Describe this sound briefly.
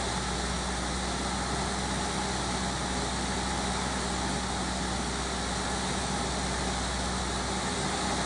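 Light aircraft's piston engine and propeller droning steadily in cruise, with rushing airflow.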